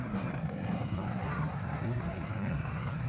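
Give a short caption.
English Electric Lightning's twin Rolls-Royce Avon turbojets running on the ground: a loud, steady jet roar with a shifting, swooshing quality.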